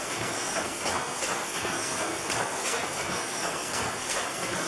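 Snow-Worthington 600-horsepower reciprocating natural gas engine running, with a steady, drum-like beat of about two strokes a second and a hiss over it.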